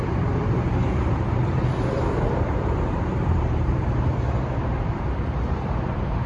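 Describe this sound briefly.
Mack MP7 diesel engine of a 2010 Mack GU713 roll-off truck idling steadily, a constant low hum.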